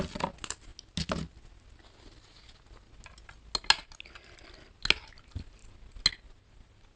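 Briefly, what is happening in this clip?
Tableware being handled over a bowl of bakso soup.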